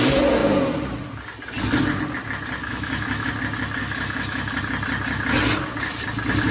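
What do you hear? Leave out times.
Freshly rebuilt turbocharged Mercedes OM606 inline-six diesel running on an engine stand at its first start.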